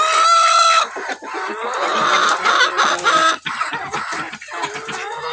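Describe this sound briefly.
A mixed barnyard flock of chickens clucking and calling continually, many birds overlapping.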